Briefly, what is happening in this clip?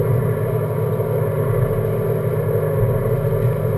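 Seven Marine 557's supercharged GM 6.2-litre V8 outboard idling steadily, close up, with water washing past the hull.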